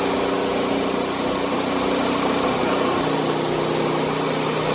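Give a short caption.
Small gasoline engine of a Frontier OS23 portable bandsawmill running steadily.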